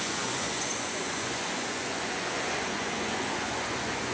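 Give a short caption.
Steady roar of water pouring from outlet pipes into a large indoor saltwater tank, mixed with the running of circulation machinery and a low hum.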